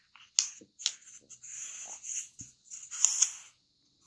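A square of kami origami paper folded in half and creased by hand: a few short paper crackles, then fingers brushing along the fold, loudest about three seconds in.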